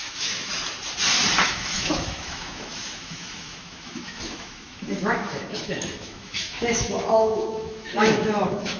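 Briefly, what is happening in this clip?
Muffled, indistinct talk with scattered scuffs and knocks.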